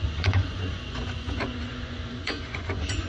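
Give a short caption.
Light metallic clicks and taps of bolts and a mounting bracket being handled and fitted by hand.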